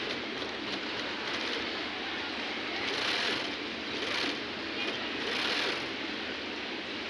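Industrial feed-off-the-arm sewing machine running steadily as it stitches a seam through heavy fabric fed through its folder. It grows louder three times: about two and a half seconds in, at four and a half, and near six.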